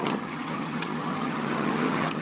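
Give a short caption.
Water hose spraying onto fish laid out on a wooden dock: a steady hiss, with a low hum beneath it and a few light knocks.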